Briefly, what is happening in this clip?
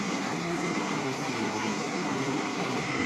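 JCB backhoe loader's diesel engine running steadily as the machine works.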